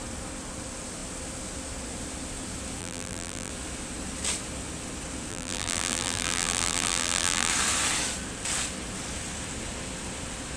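Fire engines running steadily at the scene of a building fire, a constant engine hum. Partway through there is a short hiss, then a louder hiss lasting about two and a half seconds, then one more short hiss.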